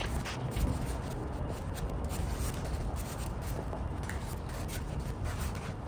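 Plastic spreader scraping body filler across a mixing board and onto a bare-metal bumper: a run of short, irregular scraping strokes.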